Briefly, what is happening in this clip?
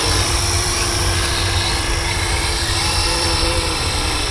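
Ikarus Eco 7 electric RC helicopter flying circuits: a steady high whine from the motor and gears over the swish of the rotor.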